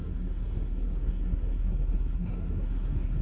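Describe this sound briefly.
Helicopter in flight heard from inside its cabin: a steady low rumble of engine and rotor, with a faint steady whine above it.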